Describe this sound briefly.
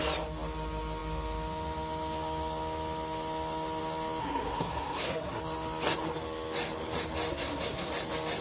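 The Nikko Psycho Gyro's spinning gyroscope flywheel and motor, a steady whine of several tones that sounds like a small jet engine.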